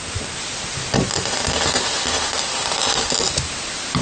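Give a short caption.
Small steel chisel scraping and chipping at gelcoat to open an osmosis blister: several short bursts of scratching and clicks.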